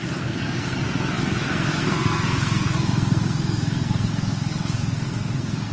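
Low engine rumble of a passing motor vehicle, swelling about one and a half seconds in and fading again, with a few faint clicks.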